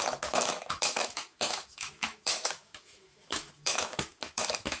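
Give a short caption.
Thick cardboard board-game maze tiles being pressed out of a punch-out sheet and laid down on the game board: a run of sharp clicks and taps, with a few longer scraping rustles of card.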